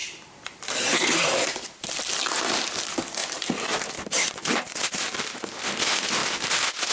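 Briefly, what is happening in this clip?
Cardboard box being opened and unpacked by hand: flaps pulled open and an inner carton slid out, with irregular rustling, scraping and short knocks of cardboard.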